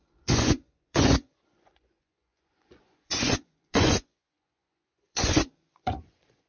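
Air-fed spray gun spraying Raptor textured bed-liner coating onto the chassis in six short hissing bursts of about a quarter second each, with pauses of up to two seconds between.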